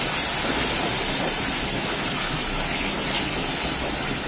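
Spice paste of tomato, green chilli and ground spices sizzling in hot mustard oil in a kadai as it is stirred. The masala is being fried down until the oil separates. It makes a loud, steady, high hiss that eases slightly toward the end.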